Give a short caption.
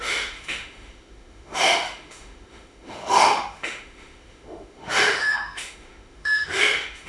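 A man's forceful breaths out under exertion while holding a forearm plank with hip rotations.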